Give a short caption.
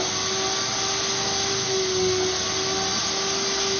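An electric motor running steadily, with a constant hum under a strong hiss.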